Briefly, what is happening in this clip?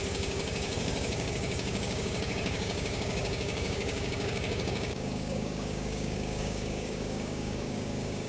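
A combustion engine running steadily at idle with a fast, even pulse.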